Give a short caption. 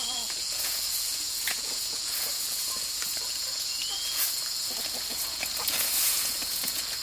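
Farmyard ambience: chickens clucking now and then over a steady high-pitched insect drone.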